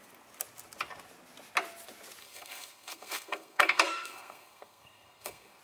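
Drum brake shoes and their return springs being levered onto the backing plate of a 1983 Honda ATC70: a few scattered metallic clicks, then a louder clack with a short metallic ring about four seconds in as the shoe snaps into its seat.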